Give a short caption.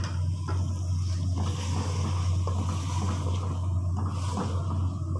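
A spoon stirring and scraping thick meat masala and fried greens in a metal cooking pot, with irregular knocks of the spoon against the pot, over a steady low hum.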